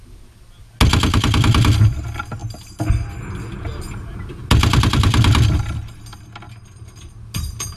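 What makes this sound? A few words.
machine gun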